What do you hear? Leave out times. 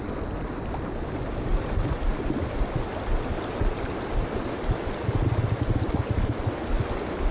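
Fast, shallow water of the Gallatin River riffle rushing steadily over a rocky bed.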